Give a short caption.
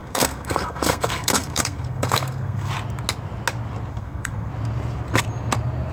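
A claw hammer striking a laptop's plastic keyboard deck again and again: about twenty sharp knocks at an irregular pace, some in quick flurries.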